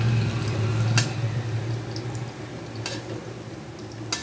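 Palm-fruit fritters sizzling steadily in hot oil in a steel wok over a low hum, with three sharp clicks of a spatula against the wok as they are turned.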